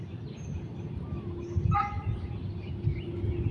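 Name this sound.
dog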